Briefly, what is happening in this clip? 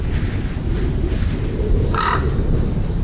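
A bird giving short harsh calls.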